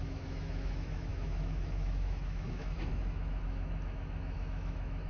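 Loader's diesel engine running steadily, heard from inside the cab while the machine carries a heavy bundle of crushed cars on its forks.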